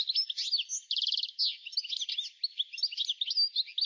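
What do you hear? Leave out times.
Birdsong.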